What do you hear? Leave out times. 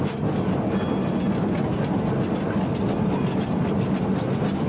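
No. 6 Climax geared steam locomotive running on its train, a steady mechanical clatter of running gear and wheels on the rails.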